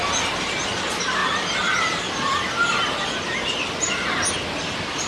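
Nestling songbirds begging with short, thin, high peeps repeated about twice half a second in runs, with scattered lower chirps over a steady background hiss.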